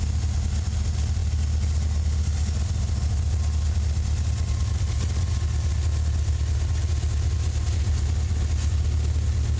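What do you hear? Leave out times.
Several diesel-electric freight locomotives running as they pull past, a steady deep engine rumble.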